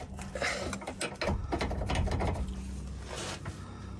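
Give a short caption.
Hand tools clicking and knocking on metal hardware as a suspension control arm is bolted in.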